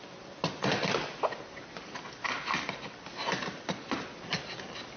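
Irregular light clicks and taps of a plastic garage door opener wall button being handled and slid down onto a screw head on the wall.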